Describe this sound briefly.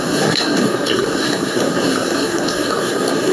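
Someone eating pancakes: chewing, with a few short clicks.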